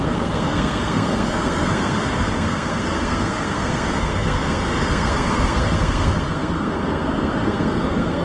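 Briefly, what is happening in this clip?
Steady wash of surf breaking and running up a sandy shore, with wind rumbling on the microphone.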